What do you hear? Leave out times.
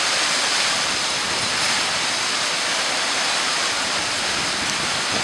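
Heavy storm downpour: a loud, steady rush of rain, with gusts of wind buffeting the microphone now and then.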